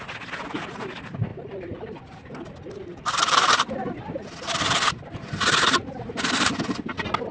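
Four scraping strokes about a second apart: a plastic pipe section drawn along fresh cement mortar to shape the joints of a brick wall. Fainter scraping and handling of wet mortar fills the first half.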